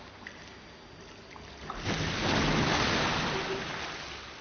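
Inflatable water-walking ball rolling on a swimming pool as the person inside loses his footing: a rise of rushing, sloshing water and plastic noise about two seconds in, fading away near the end.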